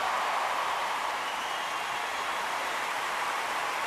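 Large concert audience applauding and cheering: a dense, steady wash of clapping with voices mixed in.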